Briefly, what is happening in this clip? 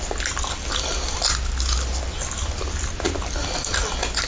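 Close-up mouth sounds of eating by hand: chewing and crunching raw vegetables such as fresh lemon basil leaves and bean sprouts with rice, with many small wet clicks.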